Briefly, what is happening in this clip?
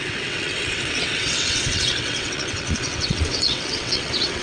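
Open-air ambience.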